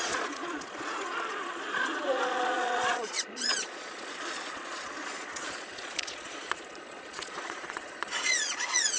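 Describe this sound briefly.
Electric motor and gears of a radio-controlled scale off-road truck whining as it drives through mud.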